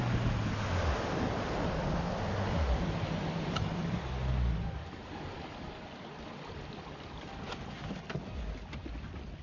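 Bass boat's outboard motor running under way, with water rushing past the hull and wind on the microphone. About halfway through, the engine note drops away and the sound falls quieter, leaving water splashing and wind as the boat slows.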